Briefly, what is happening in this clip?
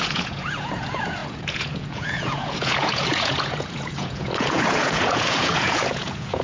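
A hooked speckled trout thrashing at the surface beside the kayak as it is worked into the landing net, with water sloshing and splashing. The splashing comes in several bursts.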